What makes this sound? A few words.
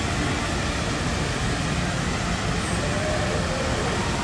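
outdoor ambience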